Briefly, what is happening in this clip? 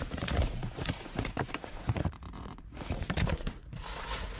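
Clicks and knocks of things being handled in a car.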